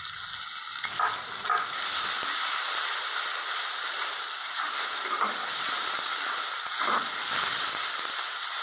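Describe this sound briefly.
Tomato paste sizzling and frying in hot mustard oil in a kadai.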